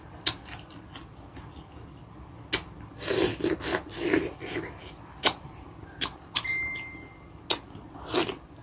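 Close-up eating sounds: crunching and chewing of fried alubaybay, with a handful of sharp clicks between the bites.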